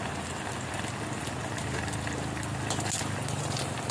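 Wood fire crackling, scattered sharp pops over a low steady hiss, the loudest pop about three seconds in.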